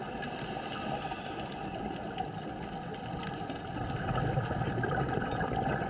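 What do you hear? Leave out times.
Scuba breathing heard underwater through a GoPro housing.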